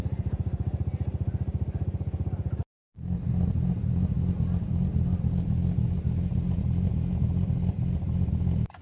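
Off-road 4x4 engine running loud and close, in two stretches split by a short cut about three seconds in, the second louder. Near the end it gives way to a quick run of sharp clicks.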